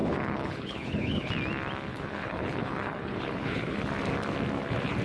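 Strong wind buffeting the microphone over the whir of an electric Minicopter Diabolo model helicopter's rotors as it flies aerobatics overhead. A brief wavering high whine comes in about half a second in.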